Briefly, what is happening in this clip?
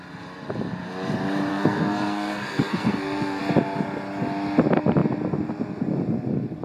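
1982 Porsche 911 SC's air-cooled flat-six engine revving up and down as the car circles a skidpad, the pitch rising and falling again and again as the throttle is worked to control oversteer. Short sharp clicks sound here and there over the engine.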